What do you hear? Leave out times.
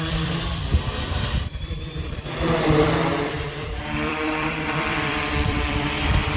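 F450 quadcopter's four brushless motors and propellers whirring steadily as it hovers, holding its position on its own.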